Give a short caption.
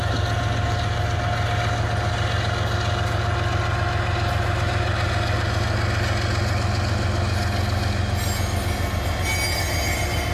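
Union Pacific diesel-electric freight locomotive idling: a loud, steady low hum.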